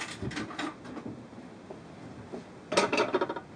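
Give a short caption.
Metal kitchen utensils and cookware clinking and knocking in several short bursts.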